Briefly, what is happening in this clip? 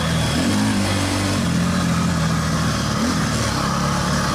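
KTM 250 EXC-F four-stroke single-cylinder enduro engine under load on a dirt trail, its pitch rising and falling over and over as the rider opens and closes the throttle through the corners.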